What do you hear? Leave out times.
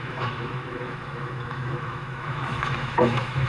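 Ice hockey play on a rink: skate blades scraping and carving on the ice, with sticks and the puck clacking and a few sharp knocks.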